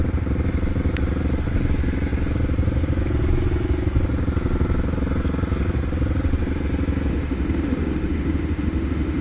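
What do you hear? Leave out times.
Quad bike engines running steadily with no revving.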